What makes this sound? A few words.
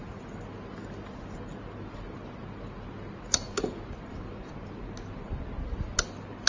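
utensil on glass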